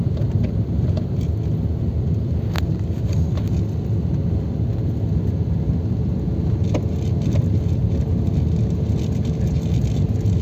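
A vehicle driving along a rough forest road: steady low engine and road rumble, with a single sharp click about two and a half seconds in.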